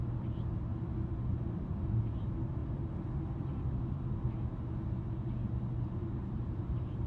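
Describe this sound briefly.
Distant airliner jet engines running: a steady low rumble with a constant hum underneath.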